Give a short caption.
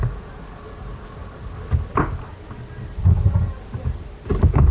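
A few separate sharp knocks, four of them at uneven spacing, some with a dull low thud alongside.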